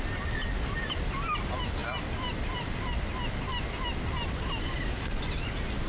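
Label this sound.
bird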